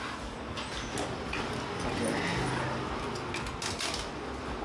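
Sharp metal clicks and clinks from a spanner and hands working the mounting bolt of a motorcycle's stock horn. The clicks come singly about a second in and bunch together near the end.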